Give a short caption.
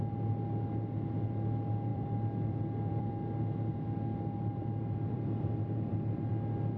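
Boeing 777-300 jet engine and airflow heard inside the cabin beside the engine during the climb after takeoff: a loud, steady drone with a low hum and a constant high whine running through it.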